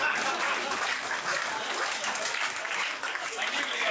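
Audience applauding in a small theatre, dense and steady clapping, with voices mixed in.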